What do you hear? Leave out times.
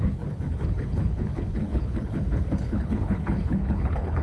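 Hawthorn Leslie saddle-tank steam locomotive hauling passenger carriages slowly past: a steady low rumble of the engine and rolling stock, scattered with clicks of wheels over the rail joints.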